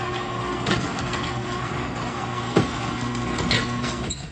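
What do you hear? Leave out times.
LiftMaster 3255 chain-drive garage door opener raising a sectional door: a loud, obnoxious steady motor hum with scattered clicks and rattles from the chain and door rollers.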